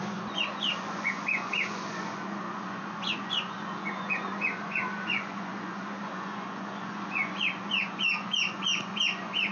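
Ducklings peeping: short, high, falling peeps in three clusters, the last a quick run of about ten, over a steady low hum.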